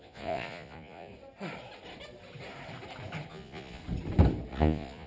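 Bodies scuffling on a foam mat, with two heavy thuds about half a second apart near the end as the grapplers go down onto it, over background voices in the gym.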